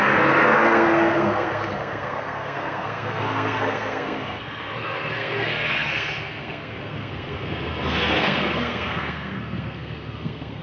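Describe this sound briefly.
Motor vehicles passing by: engine and road noise swells and fades several times.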